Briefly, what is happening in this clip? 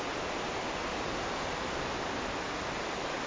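Rough ocean surf breaking on the beach and against the wooden pier's pilings: a continuous wash of crashing waves.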